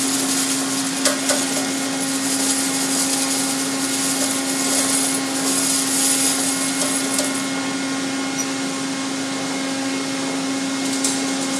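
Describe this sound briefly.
Steady hum and noise of workshop machinery, with an occasional metallic knock as a perforated steel basket is handled.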